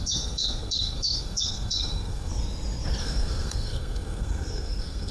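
A songbird singing a quick run of short, high, downward-sliding notes, about three a second, which stops about two seconds in; a faint click about three and a half seconds in.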